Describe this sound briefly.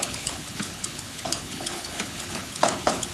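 Graphite pencil drawing on paper clipped to an easel board: short strokes and scratches at irregular moments, a few sharper than the rest. Under them runs a faint, even ticking.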